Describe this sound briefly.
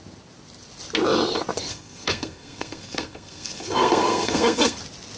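Blue-and-gold macaw muttering to himself in two short, raspy bouts, with a few sharp clicks between them.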